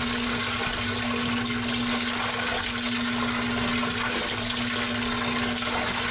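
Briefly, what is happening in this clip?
Washing machine running with clothes and water in the drum, heard from inside the drum: a continuous watery churning over a steady motor hum and a faint steady high whine.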